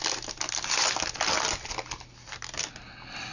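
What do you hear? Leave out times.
Foil football-card pack being torn open.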